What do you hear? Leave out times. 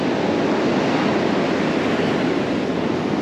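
Ocean surf breaking and washing up a sandy beach, a steady rushing wash of water.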